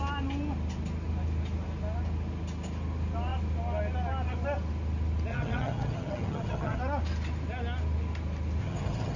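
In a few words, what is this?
car engine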